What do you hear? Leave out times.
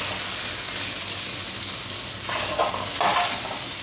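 Scrambled egg and tomato sizzling in oil in a wok over a gas flame, with a steady hiss. A metal spoon scrapes and knocks against the wok now and then as the food is scooped out, most often in the later part.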